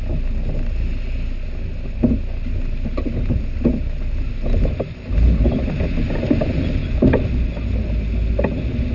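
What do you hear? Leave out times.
Old Jeep driving slowly down a rutted, muddy trail: a muffled low rumble of the engine and drivetrain, with scattered knocks and rattles as the body jolts over the ruts.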